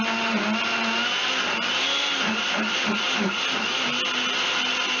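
Princess countertop blender running at full speed, puréeing leafy greens and vegetables with liquid. Its steady motor hum wavers and dips a few times around the middle.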